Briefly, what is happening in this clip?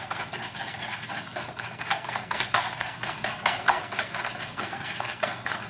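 Wire whisk beating eggs in a plastic bowl.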